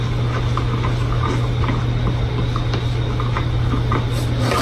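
Light clicks and taps of a utensil against a small bowl while stirring melted butter with garlic herbs, spaced about every half second, over a steady low hum.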